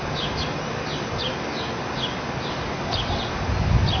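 A bird chirping faintly, with short falling chirps repeated two or three times a second over faint outdoor background noise.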